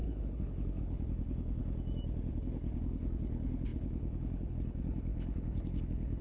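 Motorcycle engine running with a steady low rumble, with short ticking clicks from about halfway through.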